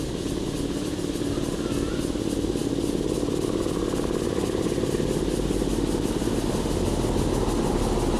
秀林鄉銅門村, Hualien County - Rest area
Construction Noise, Cicadas sound, Traffic Sound, The weather is very hot
Zoom H2n MS+ XY